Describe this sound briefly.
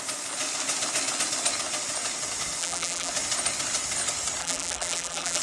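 Live-steam scale model Fowler Super BA ploughing engine running, with a fast, even clatter of exhaust beats and motion.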